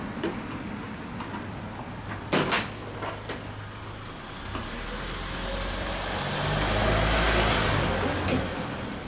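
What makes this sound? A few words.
gas hiss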